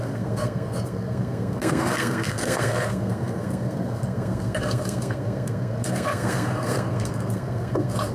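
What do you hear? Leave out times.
Metal hand scoop digging and scraping potting soil in a bowl and tipping it into a terracotta pot: a series of gritty scrapes and rustles.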